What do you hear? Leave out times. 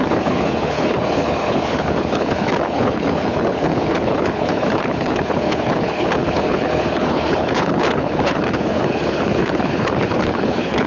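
Wind rushing over the microphone, with frequent short crackles, over the running of a Honda PCX scooter and its tyres on the road while it is ridden at steady speed.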